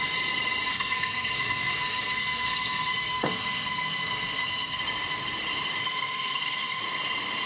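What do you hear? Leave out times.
A steady high-pitched droning hiss with several constant whining tones.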